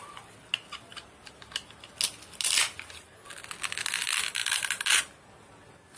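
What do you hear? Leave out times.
Velcro ripping as the halves of toy plastic fruit and vegetables are pulled and cut apart with a plastic toy knife: a dozen or so short rasping rips, with light clicks and knocks of the plastic pieces in between.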